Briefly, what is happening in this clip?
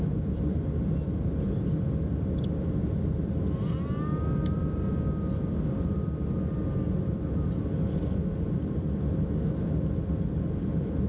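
Steady cabin noise inside a Boeing 737-700 climbing out after takeoff: its CFM56-7B engines and the rush of air over the fuselage, heard from a seat over the wing, a deep even rumble with a steady hum in it.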